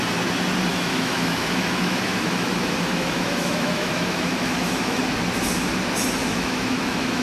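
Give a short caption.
Seoul Line 7 subway train with IGBT-inverter traction pulling away from the platform and accelerating past, under a steady low hum.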